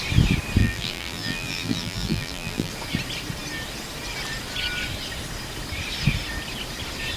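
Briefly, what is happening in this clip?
Outdoor bush ambience with many wild birds chirping and calling throughout. A few short low thumps come in between.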